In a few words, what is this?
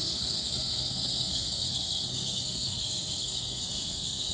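train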